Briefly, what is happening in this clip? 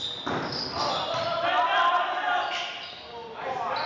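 Volleyball rally in a gymnasium: the ball is struck again and again with sharp smacks while players shout calls to each other, all echoing in the hall.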